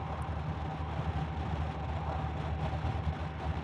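Honda Gold Wing's flat-six engine running steadily at a gentle cruise, under a constant wash of wind and road noise.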